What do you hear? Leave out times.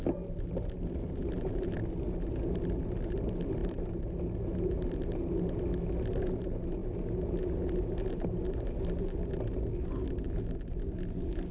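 Cyclocross bike ridden fast off-road, its tyres and frame rattling over rough ground, with a steady rush of wind on the microphone. Sharp knocks from bumps come here and there, a few of them about a third and half way through.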